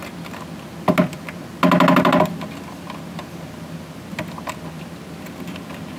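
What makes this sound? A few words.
hammer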